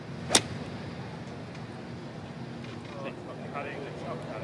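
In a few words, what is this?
golf shot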